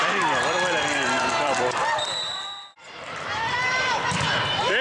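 Sounds of an indoor volleyball match in a gym: players and spectators calling out, with ball hits and bounces. The sound dips out briefly a little past halfway, then resumes.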